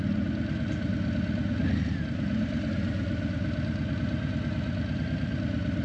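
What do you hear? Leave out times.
Harley-Davidson Breakout 117's Milwaukee-Eight 117 V-twin engine running through Vance & Hines Eliminator 300 slip-on mufflers. It runs steadily, and the engine speed shifts slightly now and then.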